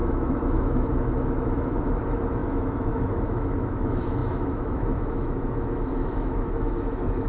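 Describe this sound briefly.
Steady road and engine noise of a car driving, heard from inside the cabin, with faint talk at times.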